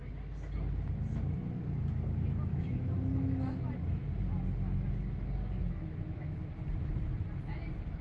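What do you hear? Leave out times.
Dennis E40D double-decker bus's diesel engine and drivetrain heard from the upper deck while driving.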